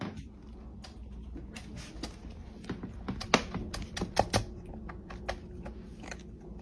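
A cat eating dry kibble from a bowl: irregular small crunches and clicks, with a few louder ones about three and a half to four and a half seconds in.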